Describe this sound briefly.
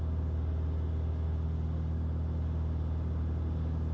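Steady, loud engine drone of a sightseeing aircraft heard from inside the cabin, an unchanging low hum with a few higher steady tones over it.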